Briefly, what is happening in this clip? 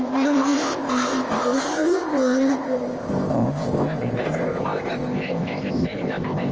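Drag-racing car engines at full throttle, their pitch climbing and dropping again and again as they shift gears, more than one engine heard at once.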